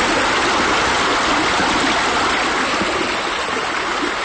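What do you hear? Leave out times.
Steady rushing water of a waterfall spilling into a pool.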